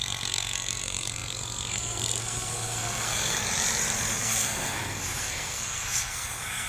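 Distant road traffic: a steady low hum of passing vehicles.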